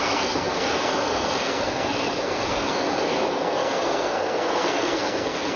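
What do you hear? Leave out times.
CSX intermodal freight train rolling past close by: a steady loud rumble of cars.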